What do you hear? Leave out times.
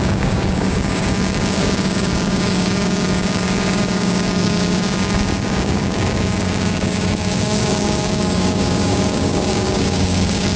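Multirotor drone's electric motors and propellers humming steadily, recorded by its onboard camera.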